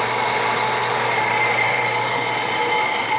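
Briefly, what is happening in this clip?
Snowco two-stage grain cleaner running: its electric motor driving the auger and rotating screen drum, a steady mechanical hum with several whining tones over a noisy rattle.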